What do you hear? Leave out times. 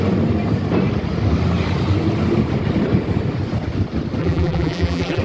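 City bus driving on a wet road, heard from inside the cabin: engine and tyre noise with rattling from the body.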